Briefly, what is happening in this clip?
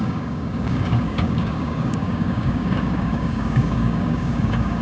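JCB backhoe loader's diesel engine running steadily under load while the rear backhoe arm digs, with a few faint clicks over it.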